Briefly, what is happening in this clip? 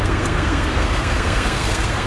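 Steady low outdoor rumble of background noise with no distinct events.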